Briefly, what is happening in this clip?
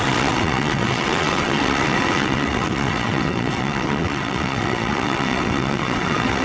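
Container freight train rolling past on the rails: a steady, loud rumble and clatter of wagon wheels.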